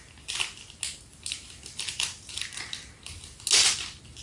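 Small plastic packet of thermocol (polystyrene) beads crinkling faintly as it is fingered open, with one sharp, louder rustle about three and a half seconds in as the packet gives way and the beads start pouring out.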